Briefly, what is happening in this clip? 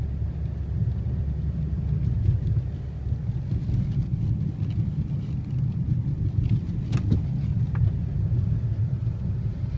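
Steady low rumble of a car driving on a snow-covered road, heard from inside the cabin, with one brief click late on.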